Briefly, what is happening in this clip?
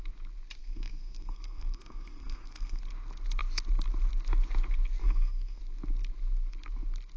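Mountain bike descending a rough forest singletrack at speed: constant rattling and clattering of the bike over the bumpy trail, with many sharp knocks, under a heavy rumble of wind on the microphone.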